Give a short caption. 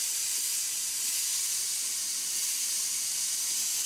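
Iwata Eclipse airbrush spraying, a steady high hiss of air that swells louder a few times as the trigger is pulled back for short strokes of opaque white paint.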